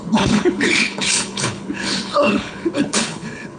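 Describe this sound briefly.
A young man gagging and coughing over a bin after eating banana and Sprite, with laughter mixed in.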